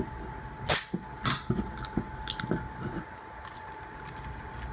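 Aluminium can of sparkling water pulled open by its tab: a sharp crack about half a second in, a second crack half a second later, then a few small clicks.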